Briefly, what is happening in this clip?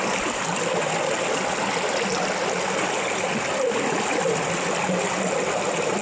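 Shallow stream water running steadily.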